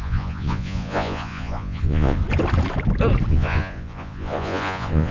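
Wind buffeting the microphone and water moving around a kayak's hull, with irregular knocks and clicks throughout. The gusty rumble is heaviest at the very start.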